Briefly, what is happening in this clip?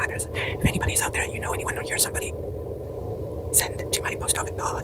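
Close-miked mouth sounds: soft lip smacks and wet tongue clicks, scattered and irregular, mixed with faint whispering.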